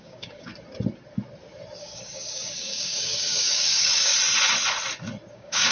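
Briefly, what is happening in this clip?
Hands squeezing a wet, soapy sponge over a plastic tub of soaked sponges: squelching and crackling suds.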